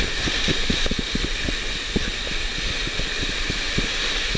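Wind buffeting the microphone in irregular gusts over a steady hiss of surf breaking on rocks, with a few sharp knocks near the end.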